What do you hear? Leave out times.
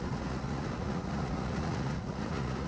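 Steady road noise inside a moving vehicle.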